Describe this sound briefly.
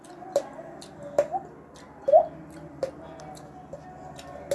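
Water-droplet sounds made with the mouth.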